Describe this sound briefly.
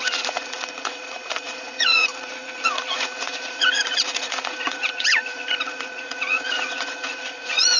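Plastic packaging crinkling and rustling as it is pulled and torn off, with several short, high-pitched squeals from a toddler.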